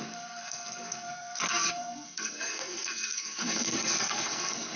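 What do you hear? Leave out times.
Makki ki roti (corn-flour flatbread) sizzling on a flat iron tawa, with sharp scrapes and clinks of a metal spatula against the griddle and plate.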